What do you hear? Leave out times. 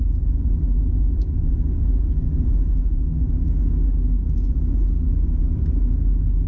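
Steady low rumble of a car being driven, engine and tyre noise heard from inside the cabin.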